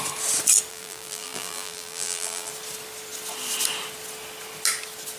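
A few sharp, small clicks and light rustling from hands handling fishing tackle: fluorocarbon line, crimp sleeves and crimping pliers. The loudest clicks come about half a second in and near the end. A faint steady hum runs underneath.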